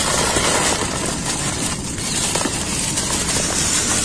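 Woven plastic sack rustling and crinkling as hands fold it open, with a brief louder rustle near the end.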